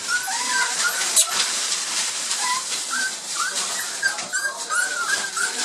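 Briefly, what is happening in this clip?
A litter of Border Collie puppies, about six weeks old, whining and squealing in many short, high, rising-and-falling cries that overlap almost without a break.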